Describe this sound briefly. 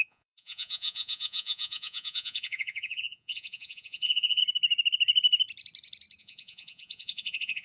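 Cucak ijo (green leafbird) singing.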